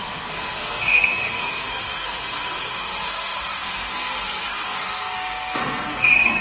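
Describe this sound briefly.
Medium-frequency induction copper melting furnace running: a steady high-pitched whine with about eight short, louder high squeals at irregular intervals.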